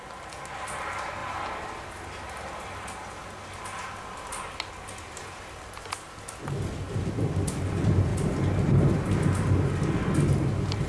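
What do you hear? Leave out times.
Thunderstorm: rain falling steadily.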